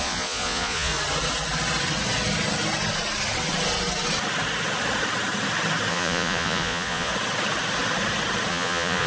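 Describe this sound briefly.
Engine-driven pressure washer running, with the loud hiss of its high-pressure water jet spraying a patio.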